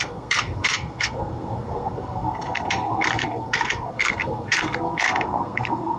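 Light, irregular clicks and clinks of .22 LR cartridges being picked out of their small ammunition box and handled, a few at first and a quick cluster in the second half.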